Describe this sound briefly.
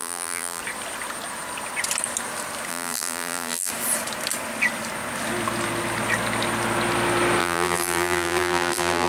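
Topwater frog lure being twitched across a weedy canal, with a run of sharp clicks and small splashes.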